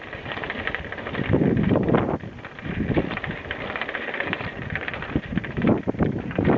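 A bicycle rolling over a gravel path, its tyres crunching, with wind buffeting the microphone in irregular gusts.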